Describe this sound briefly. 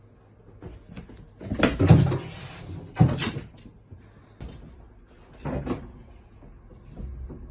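A few sharp knocks and bangs with some heavy bumping, like cupboard or wardrobe doors and objects being knocked about.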